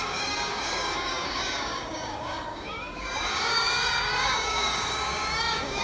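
A group of children singing together in unison, with long held notes and a brief dip near the middle.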